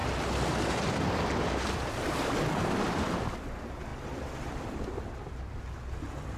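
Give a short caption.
Ocean surf.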